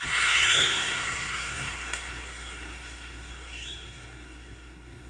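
Vinyl record playing on a Gradiente System One hi-fi through Concert One speakers. A loud hiss starts suddenly and fades away over about five seconds, with a short rising whistle-like tone about half a second in and another about three and a half seconds in, and a single click a little before halfway.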